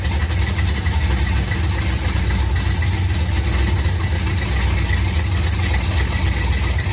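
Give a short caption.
427 LSX V8 engine idling steadily, being left to run at idle for a few minutes, its sound mostly low and even.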